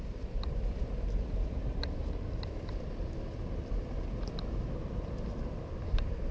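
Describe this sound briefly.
Steady low city-street rumble with a few scattered small clicks.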